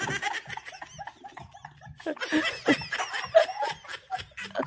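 A woman laughing hard in a long run of short bursts, loudest a little past halfway.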